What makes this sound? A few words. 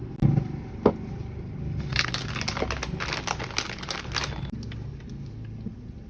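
plastic bag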